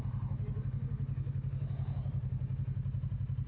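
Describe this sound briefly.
Kawasaki Versys 650's parallel-twin engine running steadily at low revs, its pitch holding level throughout.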